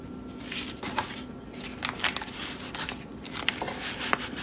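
Seasoning-mix packets crinkling as they are shaken out and emptied into a bowl of broth: faint, scattered short rustles and clicks.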